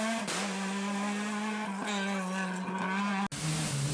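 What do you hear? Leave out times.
Renault Clio rally car's engine at high revs, accelerating hard through the gears, its pitch climbing and dropping at each change.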